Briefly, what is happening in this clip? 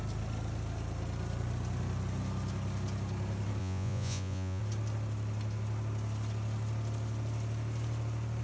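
International Harvester 485 tractor's diesel engine running at a steady speed under load, driving a Hesston 3710 hay tedder through its PTO shaft.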